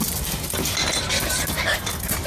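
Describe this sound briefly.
Two small fox terriers jumping and scrabbling about on brick pavers: irregular clicks and scuffs of claws and feet, with now and then the clink of a stainless steel food bowl.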